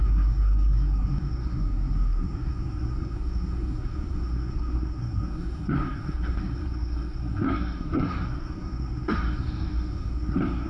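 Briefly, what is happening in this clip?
Farrowing-pen ambience.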